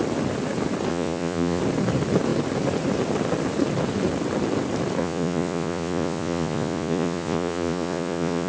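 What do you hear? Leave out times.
Heavy rain falling steadily: an even, dense hiss without let-up.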